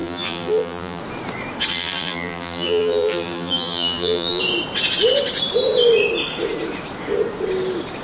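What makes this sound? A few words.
pigeon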